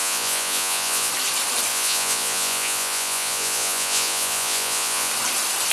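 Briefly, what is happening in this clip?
Heavy rain falling steadily: a dense, even hiss of drops splashing on wet ground and a paved porch floor.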